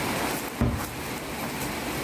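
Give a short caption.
Heavy rain falling steadily, a dense even hiss.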